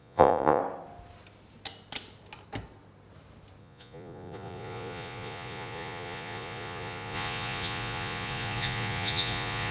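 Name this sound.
stand mixer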